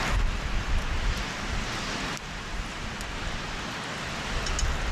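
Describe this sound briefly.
Water poured in a steady stream from a bottle into a cast-iron Dutch oven of broth, splashing into the liquid. A low wind rumble buffets the microphone.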